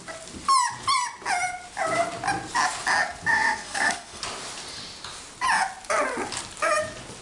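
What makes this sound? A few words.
puppy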